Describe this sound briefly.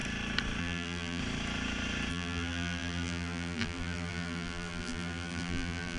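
Suzuki King Quad 750 ATV on Kimpex Commander WS4 snow tracks, its single-cylinder engine running at a steady cruising pace with the hum of the tracks. A few sharp knocks stand out.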